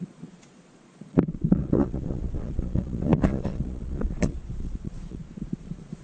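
Orange-and-white domestic cat purring close to the microphone: a low, rhythmic rumble that grows much louder about a second in, with a few sharp clicks and rustles over it.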